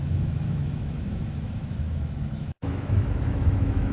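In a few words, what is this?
van engine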